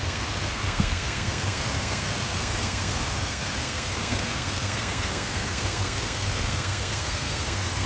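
Steady rushing hiss of a waterfall and mountain stream, unbroken and even throughout.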